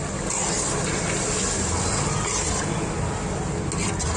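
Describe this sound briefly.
Steel spoon stirring a wet green masala paste into frying chicken in a pot, with several short scrapes against the pot over a steady sizzle.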